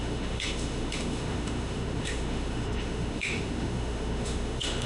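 A person swallowing a drink in gulps from a tumbler: about five short, wet swallowing clicks, unevenly spaced, over a faint steady high-pitched hum.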